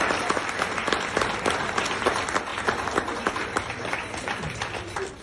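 An audience applauding: many people clapping together, thinning out and dying away near the end.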